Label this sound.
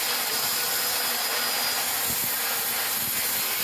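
circular saw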